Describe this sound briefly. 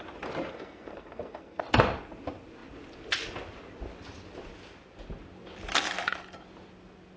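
A house door being opened and closed.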